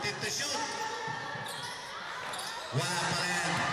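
Basketball being dribbled on an indoor court floor, with several sharp bounces close together at the start, amid players' voices and shouts that echo in the large hall.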